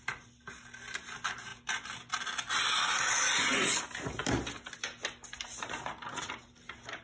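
Scissors cutting through sublimation transfer paper: a run of quick snips and paper crackle, with a denser steady stretch of cutting about two and a half seconds in and a single sharp knock about four and a half seconds in.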